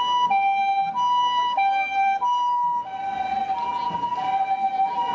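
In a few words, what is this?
ambulance siren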